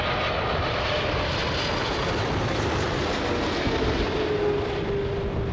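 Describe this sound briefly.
Jet engines of an Air Canada Boeing 777 on final approach: a steady rushing roar with a faint whine that slowly drops in pitch as the airliner passes.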